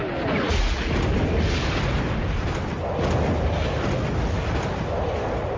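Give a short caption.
Battle sound: rapid automatic weapon fire.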